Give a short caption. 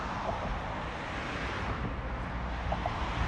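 Road traffic on a multi-lane road: a steady hiss of tyres and engines, swelling several times as cars and lorries pass and fading again.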